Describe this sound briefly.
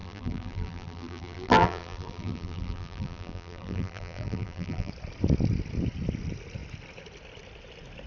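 Runoff water trickling and running steadily over wet pavement and into a storm drain.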